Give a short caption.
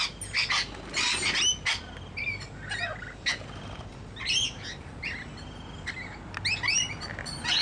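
Backyard birds, rainbow lorikeets and noisy miners among them, making many short chirps and squawks.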